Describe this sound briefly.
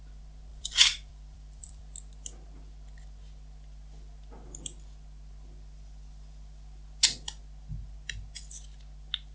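Scattered small clicks and plastic crinkles of the Apple 18 W USB-C power adapter being handled and its clear protective film peeled off.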